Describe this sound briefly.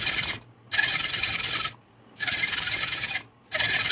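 Hacksaw cutting into a wooden block held in a bench vise, with fast back-and-forth rasping strokes.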